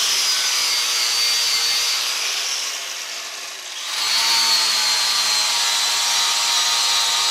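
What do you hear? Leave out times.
Electric angle grinder with a paint-stripping abrasive disc scrubbing rust and paint off a rusty drill press table, running steadily with a high whine.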